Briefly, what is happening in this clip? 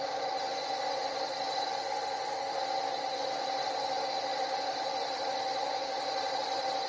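Milling machine running a right-angle head, taking a boring cut inside the smoke box tube of a model steam locomotive boiler: a steady, even whine with several held tones.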